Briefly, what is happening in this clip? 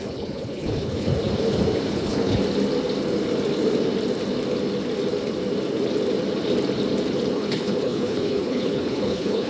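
Steady roar of a commercial kitchen's gas range and exhaust hood.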